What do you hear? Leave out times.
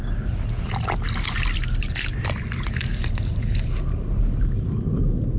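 Water trickling and dripping as hands pull clumps of floating water plants out of shallow water, with scattered small splashes and clicks.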